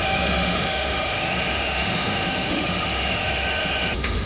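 Metal lathe running at a steady speed, its motor and gears giving a steady whine of several tones; it cuts off near the end.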